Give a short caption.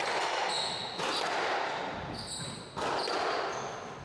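Squash rally.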